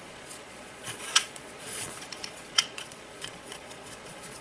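Plastic clicks and light knocks from a DeWalt 20V battery pack's casing being handled: two sharp clicks about a second and a half apart, with a few fainter ticks between them.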